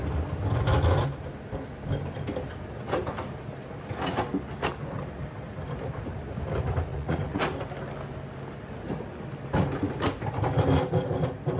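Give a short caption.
Kobelco hydraulic excavator working rock: the diesel engine runs steadily under repeated clanks and scrapes of the steel bucket against stone.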